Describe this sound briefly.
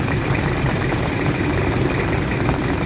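Steady hiss of rain and of cars and motorbikes running and passing on a wet road.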